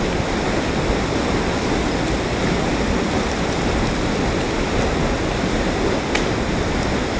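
Steady rushing noise throughout, with two sharp ticks near the end, about a second apart: an ice axe striking the ice of a frozen waterfall.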